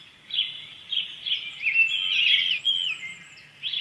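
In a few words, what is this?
songbird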